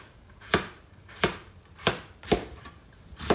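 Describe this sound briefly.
Kitchen knife slicing an onion on a cutting board.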